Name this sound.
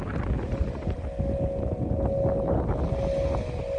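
wind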